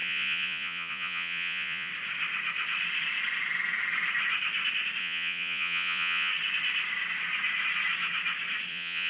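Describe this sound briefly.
Many frogs calling together in a dense, continuous chorus of fast pulsing trills that swells and fades in places.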